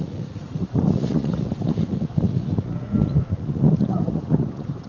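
Wind buffeting the microphone: an uneven low rumble that eases off near the end.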